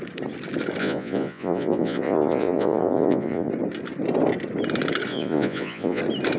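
A bicycle ridden along a paved road: wind rushing over the microphone with tyre noise, and scattered clicks and rattles from the bike.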